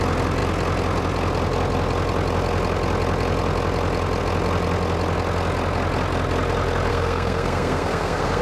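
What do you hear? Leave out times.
1996 Ford F-350's 7.3-liter turbo diesel V8 idling steadily, running on a shorter serpentine belt with its belt-driven vacuum pump removed.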